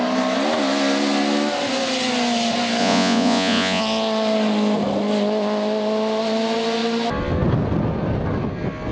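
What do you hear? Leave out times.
Rally car engines at full throttle, the engine note climbing and dropping sharply with gear changes and lifts, across several spliced-together passes.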